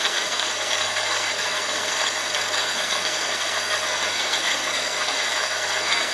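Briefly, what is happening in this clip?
Benchtop milling machine running steadily, drilling the cylinder-head bolt-hole pattern into a solid aluminium cylinder block, with a constant motor hum.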